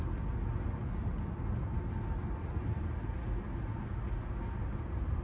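Steady road and engine rumble inside a moving car on an expressway.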